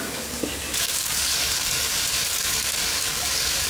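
Syrniki (cottage-cheese patties) frying in melted butter and vegetable oil in a cast-iron skillet: a steady sizzle with small crackles and pops, starting about a second in after a brief click.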